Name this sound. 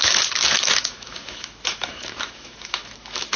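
cellophane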